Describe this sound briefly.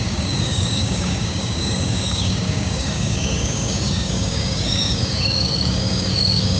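Small electric gear motors of a radio-controlled crawler crane whining faintly as it lowers and swings its bucket.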